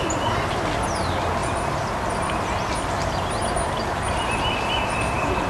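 Outdoor background ambience: a steady hiss and low rumble, with faint high chirps scattered throughout and a thin held tone in the second half.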